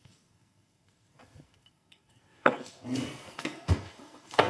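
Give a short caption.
Things being handled and moved about inside a wooden bookcase cabinet.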